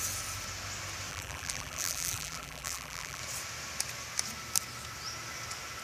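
Y-shaped vegetable peeler scraping skin off a bottle gourd in short strokes, with a few sharp clicks about four to five seconds in, over a steady low rumble.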